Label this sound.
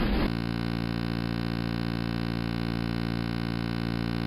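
recording noise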